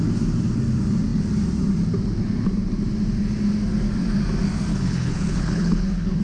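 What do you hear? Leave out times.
Steady low rumble of a bicycle's tyres and wind on the bike-mounted microphone, with motorcycle engines passing close by.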